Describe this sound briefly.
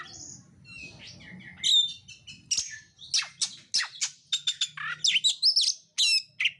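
Oriental magpie-robin (kacer) singing: a long run of varied whistles, chirps and sweeping notes.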